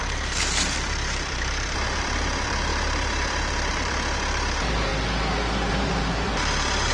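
Tractor engine running steadily, its low hum changing tone a few times.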